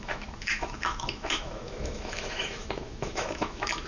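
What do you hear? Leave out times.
Crispy battered fried chicken drumstick being bitten and chewed, with sharp crunches of the fried crust throughout.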